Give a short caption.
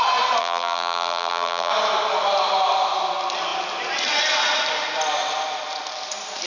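A futsal ball being kicked and bouncing on a hard indoor court, with sharp thuds scattered through, over players' shouts and calls echoing in a large sports hall.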